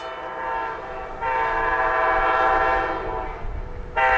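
Amtrak passenger train's locomotive air horn sounding long, steady multi-note blasts. It swells loud about one and a half seconds in, eases briefly, and blasts again near the end, over the train's low rumble that grows as it approaches.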